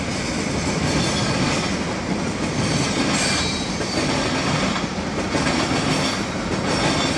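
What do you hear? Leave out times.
Freight cars of a manifest train rolling past close by: steady wheel-on-rail noise that swells and dips as each car's trucks go by, with a thin high squeal from the wheels at times.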